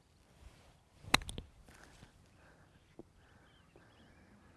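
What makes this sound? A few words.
golf club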